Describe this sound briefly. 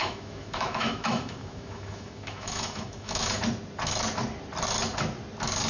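Ratchet spanner tightening the top nut on a shock absorber's piston rod.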